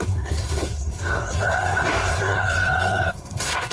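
A rooster crowing once in the background, one long held call of about two seconds starting about a second in. A few light knocks from plastic bottle moulds being handled come just before.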